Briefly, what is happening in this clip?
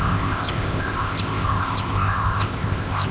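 Birds calling.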